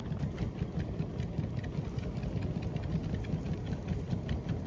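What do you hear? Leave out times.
A motorised dog treadmill running steadily while two poodles trot side by side on its belt, their footfalls ticking in a fast, even rhythm over the motor's hum.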